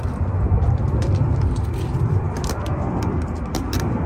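Footsteps climbing the steel steps into a train car: scattered clicks and knocks over a steady low rumble.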